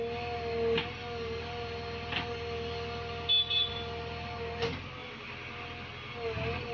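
JCB backhoe loader's diesel engine running with a steady hydraulic whine, heard from inside the cab. The whine dips in pitch briefly a few times as the backhoe arm and bucket work the soil, and several sharp metallic clunks come from the arm.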